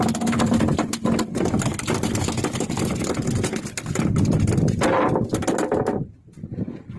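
A freshly landed small tuna beating its tail against wooden deck boards, a fast clattering drumming that stops suddenly about six seconds in.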